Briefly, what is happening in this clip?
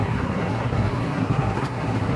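Small go-kart engines running steadily, a dense even engine noise.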